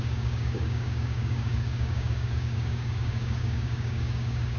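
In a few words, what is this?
straight razor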